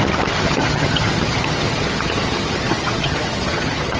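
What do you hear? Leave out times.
A person eating close to the microphone.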